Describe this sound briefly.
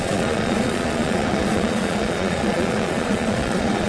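Vacuum cleaner running steadily as its hose and wand are worked over the floor: an even rushing noise with a thin, steady high whine on top.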